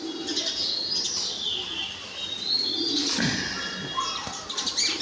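Birds calling: whistled gliding notes in the first half and a quick run of high, arched chirps near the end. A single thump comes about halfway through.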